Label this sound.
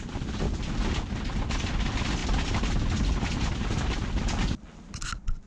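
wind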